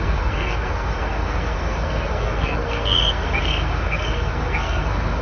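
Birds giving short chirping calls, roughly two a second, over a steady low rumble from distant EMD diesel-electric locomotives.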